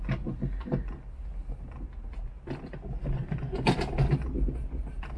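Hands working among cables and fittings in a cramped boat engine bay: a scatter of clicks, knocks and rattles, with a quick cluster of knocks about three and a half seconds in, over a low steady hum.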